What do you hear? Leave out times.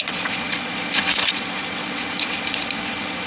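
Runs of quick, light metallic clicks and clinks, in bursts with short pauses, from hand tools and loose bolts as the oil pump and baffle bolts come out of the engine's bottom end.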